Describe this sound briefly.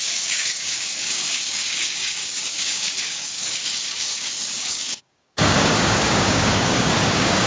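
Heavy rain falling steadily, a high hiss.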